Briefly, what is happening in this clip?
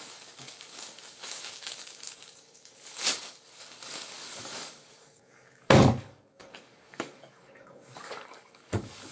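Household items being handled at a wooden table: a plastic bag rustling between scattered sharp knocks and thunks as things are picked up and set down.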